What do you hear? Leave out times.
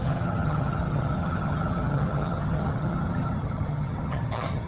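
Historic Rheinbahn tram running on street track.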